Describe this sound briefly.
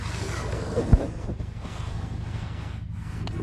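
Nylon tent fabric rustling and rubbing as the mesh door is handled and pulled open, with wind on the microphone.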